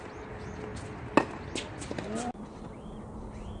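A tennis ball struck hard by a racket once, a sharp crack a little under one and a half seconds in, followed by a few lighter knocks.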